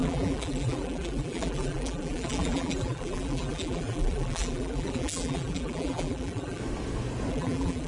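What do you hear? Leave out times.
Small plastic clicks and rattles of Lego Technic axles and gears being handled and pushed into a liftarm.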